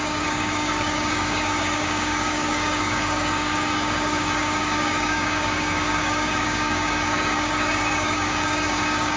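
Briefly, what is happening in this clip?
Proto-Trak CNC lathe spindle running steadily with a steady hum.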